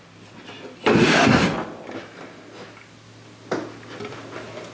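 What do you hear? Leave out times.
Cabinet drawers being pulled open and pushed shut: two sharp knocks and two longer scraping slides.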